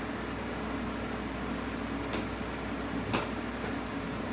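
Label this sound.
machine hum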